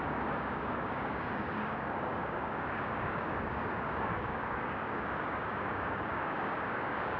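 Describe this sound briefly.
Steady rush of motorway traffic, tyre and engine noise from cars and trucks crossing a viaduct.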